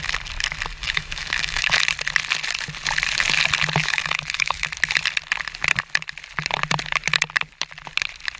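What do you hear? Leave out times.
Dense, irregular crackling and clicking right on the camera as it is carried through rain and waterfall spray, coming and going.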